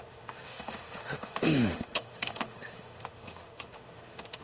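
Scattered small metal clicks and clinks of bracket hardware being handled as a nut is started on its bolt, with a brief falling voice sound about two seconds in.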